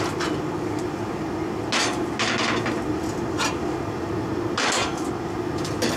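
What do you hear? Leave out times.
Steel clamps and work pieces being handled and set down on a steel welding table: a series of sharp metal clanks.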